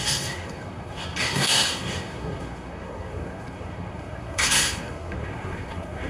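Dishes and cookware being handled: three short clinking clatters, the loudest about a second in and another around four seconds in.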